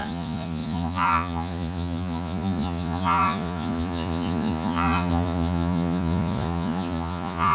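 Domestic fowl calling in the background, four short calls about two seconds apart, over a low steady hum.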